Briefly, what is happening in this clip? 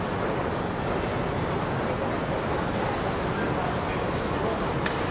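Steady ambient noise of a station concourse, an even rumble and hiss with no clear single source.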